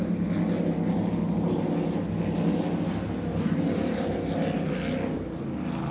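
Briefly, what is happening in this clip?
High-performance offshore powerboats running past at speed, one after another.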